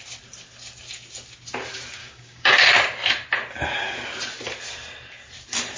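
Small metal toilet T-bolt hardware being handled against a plastic toilet floor collar: a scraping rattle about two seconds in, a few light clicks, then sharp metallic clinks near the end.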